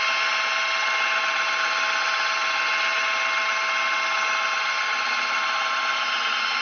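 A washing-machine drive motor spinning an LG front-loader direct-drive motor used as a generator, giving a steady whine with a few high held tones over an even rushing hiss.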